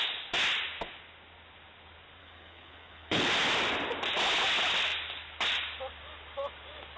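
Ground-fired fireworks going off in dense runs of crackling bangs and hiss: one loud run at the start, a sharp bang about half a second in, and a second loud run starting about three seconds in. A last sharp bang comes near six seconds, and the noise then dies down.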